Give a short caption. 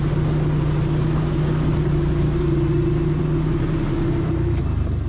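Side-by-side UTV engine running steadily, its note shifting a little.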